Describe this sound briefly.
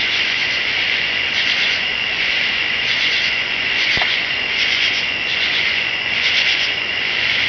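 Night-time insect chorus: a steady high trill.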